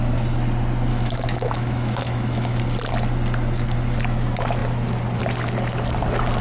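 Liquid trickling and splashing into the grain mash in a cooler mash tun, over a steady low hum. Scattered light clicks and splashes come through it.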